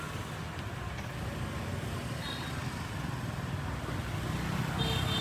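Steady rumble of street traffic, with a short high-pitched sound near the end.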